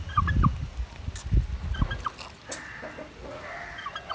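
Domestic poultry clucking: three short clusters of clucks, with a few dull low thumps in the first couple of seconds.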